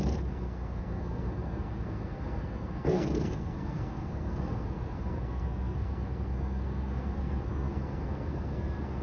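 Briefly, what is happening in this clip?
Steady engine and road noise inside a car cruising at speed on a wet road, with windscreen wipers sweeping across the glass.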